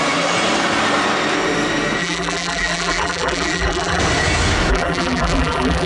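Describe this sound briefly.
John Deere 8295R tractor's six-cylinder diesel engine running under load while pulling a ten-furrow Lemken plough through stubble.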